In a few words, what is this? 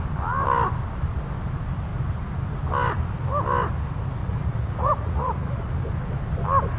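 raven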